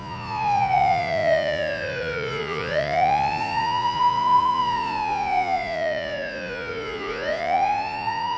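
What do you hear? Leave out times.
Emergency-vehicle siren wailing.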